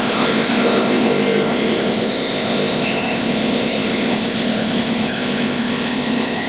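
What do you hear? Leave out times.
Neato robotic vacuum cleaner running in spot-clean mode, its suction fan and brush whirring steadily as it drives over a rug.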